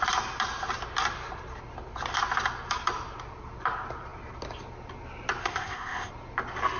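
Small paintbrush being rinsed in a plastic cup of water: irregular light clicks, taps and short scrapes of the brush against the cup.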